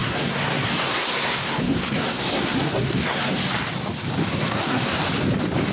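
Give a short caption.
Wind rumbling on the camera microphone as a skier moves downhill.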